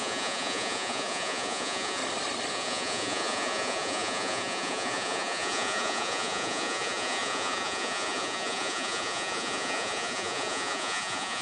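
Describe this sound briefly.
Turbine helicopter running on a yacht's helideck with its rotor turning.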